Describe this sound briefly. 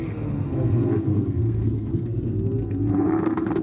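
Car engine being revved.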